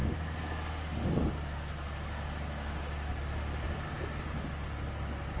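Vehicle engine running at low speed with a steady low hum as the vehicle drives a rough dirt track, with a few thumps as it jolts over the ground.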